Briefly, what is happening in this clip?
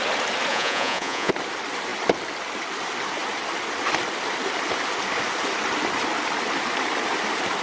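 Fast-flowing stream rushing over rocks, a steady even rush of water.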